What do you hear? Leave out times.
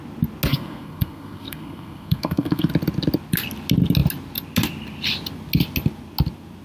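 Typing on a computer keyboard: keystrokes in short irregular runs with pauses in between.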